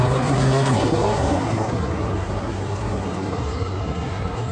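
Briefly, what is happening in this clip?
An electric-converted 1971 Vespa Primavera being ridden: a quiet hum of motor and tyres that swells and fades several times as the scooter passes and moves off.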